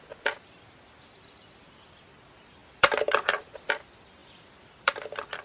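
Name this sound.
falling objects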